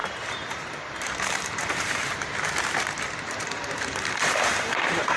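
Folding baby high chair's metal tube frame and plastic parts being handled, with light knocks and rustling, then a single sharp click near the end as a frame joint is worked.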